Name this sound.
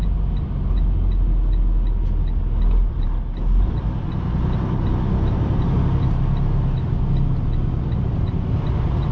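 truck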